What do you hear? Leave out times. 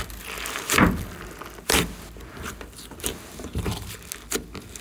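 Hands stretching, pulling and squishing thick slime mixed with clay and glitter sequins, giving crackling, tearing sounds with sharp clicks scattered throughout.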